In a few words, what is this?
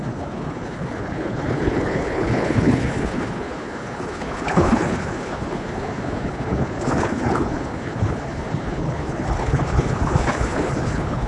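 ocean waves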